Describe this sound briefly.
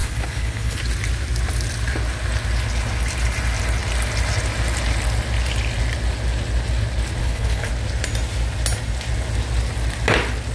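Ground beef with gravy mix and canned-vegetable liquid sizzling in a cast-iron skillet, a steady frying hiss.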